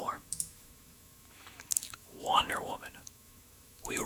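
A few sharp clicks from a computer mouse, about half a second in and again near two seconds, between soft whispered sounds.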